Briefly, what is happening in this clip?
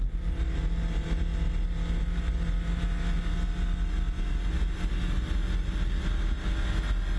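Hill-climb race car's engine running hard uphill on a gravel road, heard with heavy wind rumble on the bumper-mounted microphone. The engine note holds fairly steady.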